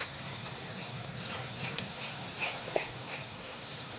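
Thin gravy bubbling and hissing in an iron wok, with a few light clicks and some short, faint animal calls in the background.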